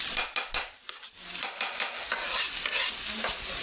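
Diced bacon, apple and onion sizzling in a frying pan while being stirred and scraped with a spatula. Three sharp knocks of the utensil come in the first second, followed by a steady sizzle with many small clicks.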